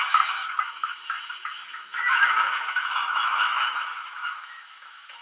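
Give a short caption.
Wheeltappers DCC sound decoders in a pair of model USA tank locomotives, heard through their small speakers. Short chuffs and clanks play as the locos ease to a stop.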